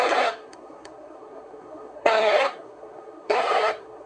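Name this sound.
radio static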